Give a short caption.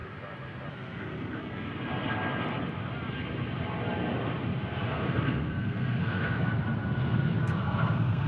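Boeing 777 jet engines at takeoff thrust as the airliner climbs out: a steady roar that builds gradually in loudness.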